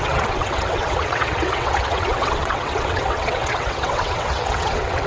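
Shallow river water babbling steadily over rocks, with small trickling splashes.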